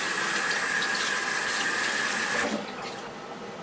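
Bathroom sink tap running as hands are rinsed under it. The water stops suddenly a little under three seconds in.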